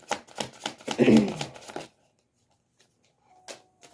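A deck of tarot cards being shuffled by hand, overhand style: a fast run of card flicks and riffles for about two seconds that then stops. A single light tap comes near the end.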